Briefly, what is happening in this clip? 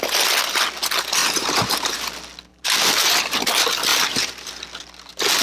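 Tissue paper rustling and crinkling as it is pulled back and handled, in three long stretches with short pauses between.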